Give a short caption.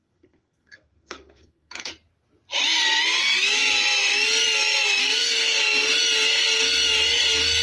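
A hand-crank generator whining as its crank handle is turned.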